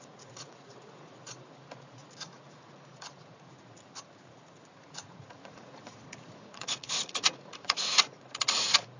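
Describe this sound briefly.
Small metal engine parts and tools clinking and rattling as they are handled during engine assembly.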